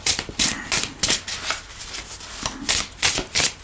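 A deck of oracle cards being shuffled by hand, the cards slipping and tapping against each other in quick, irregular strokes, several a second.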